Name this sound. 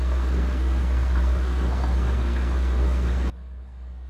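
steady noise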